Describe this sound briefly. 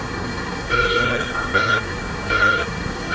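Garrett metal detector sounding a series of short, low beeps in irregular bursts as the coil sweeps over buried targets.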